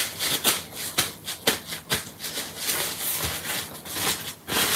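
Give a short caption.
Paper towel rustling and crinkling faintly in irregular short bursts as it is folded and pressed onto raw chicken thigh to blot it dry.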